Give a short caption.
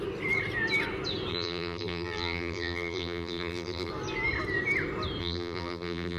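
Many birds calling, a dense mix of short chirps, quick up-and-down notes and squawks, over a steady low hum.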